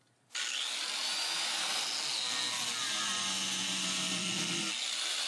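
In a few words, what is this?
grinder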